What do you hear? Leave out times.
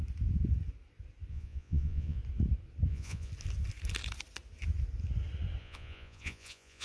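Handling noise from gloved hands turning rock samples.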